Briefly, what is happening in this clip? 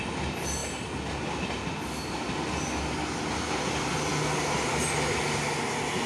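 LHB passenger coaches rolling past over a steel girder rail bridge: a steady rumble of wheels on rail with frequent clicks over the rail joints.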